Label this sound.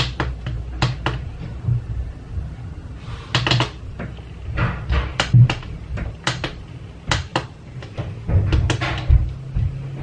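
clicks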